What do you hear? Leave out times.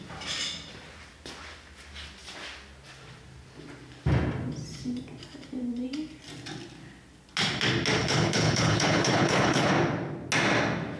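Rubber mallet tapping tapered wooden shims into the glue seams between old hardwood boards, wedging the joints apart a little at a time. Scattered single knocks.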